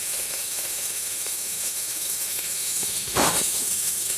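Onions, garlic, red chillies, curry leaves, cumin and tomato paste sizzling steadily as they fry in oil in an aluminium pressure cooker. A brief louder noise cuts across the sizzle a little over three seconds in.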